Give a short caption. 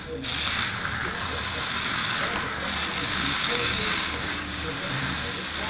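Small electric motor and gears of a remote-control toy car whirring steadily.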